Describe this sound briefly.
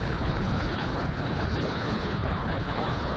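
Steady wind rushing over the microphone of a camera carried aboard a small aircraft in flight. It is a loud, even hiss with no engine or propeller tone in it.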